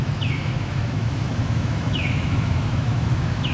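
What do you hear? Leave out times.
Outdoor ambience.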